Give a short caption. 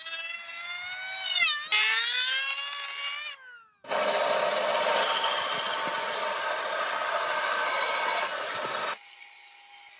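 Woodworking power tools on hardwood.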